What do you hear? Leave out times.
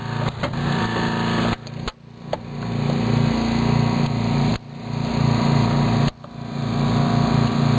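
Small petrol engine of a hydraulic rescue tool's power unit running steadily while a hydraulic cutter works through a car's roof pillar.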